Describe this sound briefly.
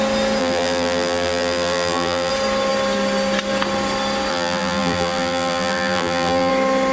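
Hydraulic power unit of an Accurpress 100-ton CNC press brake running with a steady mechanical whine of several tones, as the ram cycles.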